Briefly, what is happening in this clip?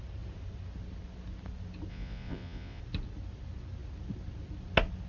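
A few light clicks and taps from handling a marking pen and small glassware at the bench.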